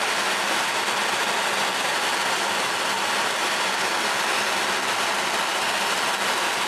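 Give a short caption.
Handheld propane torch burning with a steady hiss as its flame heats a steel screwdriver shaft to draw a temper colour to the tip.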